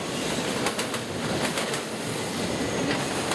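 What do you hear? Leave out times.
Freight train of autorack cars rolling steadily past: the continuous rumble and rattle of steel wheels on rail, with the click of wheels over rail joints.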